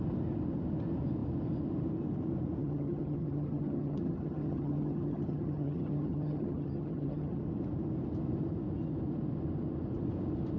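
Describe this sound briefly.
Boeing 737-800 in flight, heard from the cabin: the steady noise of its CFM56-7B engines and the air rushing past the fuselage.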